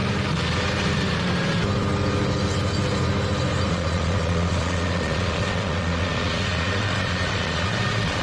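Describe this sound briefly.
Carlton 7015 tracked stump grinder running steadily under load, its engine driving the cutter wheel as it grinds into a stump.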